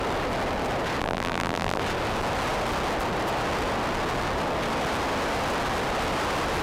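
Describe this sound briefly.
Steady, loud rushing noise of wind buffeting the microphone of a camera carried aloft, mixed with the running motor of the craft that carries it.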